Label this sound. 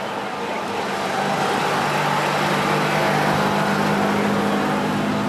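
vehicle engine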